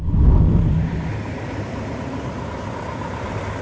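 Heavy trucks' diesel engines running, loudest in the first second, then a steady drone.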